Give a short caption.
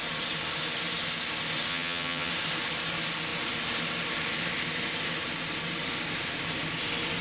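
Scania P94G 310 street sweeper truck at work: its diesel engine and sweeping gear run steadily, with a hissy, high rushing over the engine note. The rotating side brush is sweeping sand off the road.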